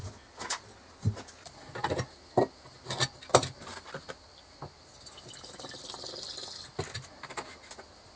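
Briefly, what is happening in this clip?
Glass and metal parts of an antique oil lamp handled on a workbench: scattered light clicks and knocks.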